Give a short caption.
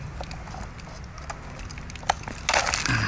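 Pruning shears snipping through the fibrous roots of a coconut palm.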